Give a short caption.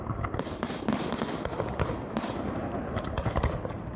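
Aerial firework shells bursting in a professional display: many sharp bangs in quick succession, with crackling stars filling the gaps between them.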